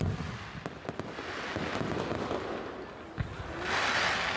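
Fireworks display: aerial shells launching and going off with sharp cracks and bangs, then a louder rushing hiss about four seconds in.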